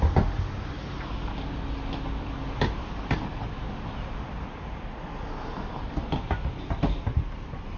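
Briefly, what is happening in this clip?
Bicycle rattling and knocking irregularly as it is ridden, over a steady low rumble of road traffic.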